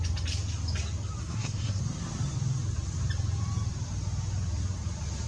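A steady low rumble with a few faint, short high squeaks and light clicks scattered through it.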